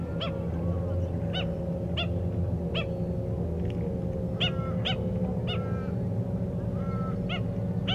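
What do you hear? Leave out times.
Black-winged Stilts calling.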